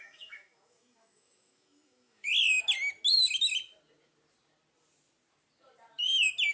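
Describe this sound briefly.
Male orange-headed thrush singing.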